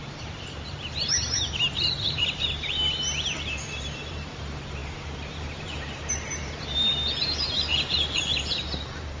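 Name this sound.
duck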